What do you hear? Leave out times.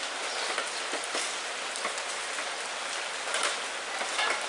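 Steady rain on a window pane, a constant hiss with many single drops tapping at irregular moments.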